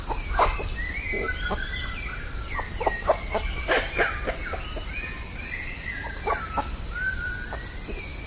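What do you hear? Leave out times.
Red junglefowl hens fighting, giving many short, falling squawking calls, with sharp knocks from the scuffle in between.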